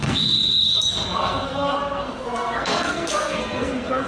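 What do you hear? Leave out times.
Basketball game in a gym: a ball bouncing on the court floor among sneaker impacts, with players and spectators calling out, all echoing in the large hall.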